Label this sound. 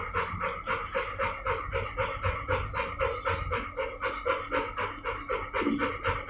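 dog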